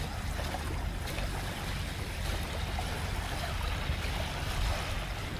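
Wind buffeting the microphone in a steady low rumble, over a faint wash of small waves on a sandy shore.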